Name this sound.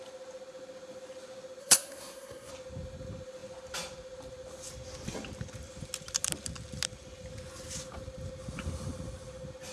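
air rifle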